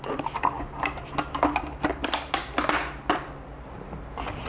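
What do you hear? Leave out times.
Aluminium slats of a roll-up camping table top clicking and clattering against each other as it is handled and unrolled, with rustling.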